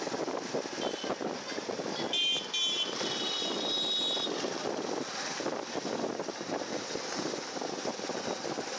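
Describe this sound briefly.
Busy street traffic heard from a moving vehicle.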